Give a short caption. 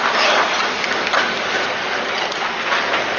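BMX bike riding on concrete: tyres rolling and rattling over the skate park surface, with scattered clicks and knocks from the bike.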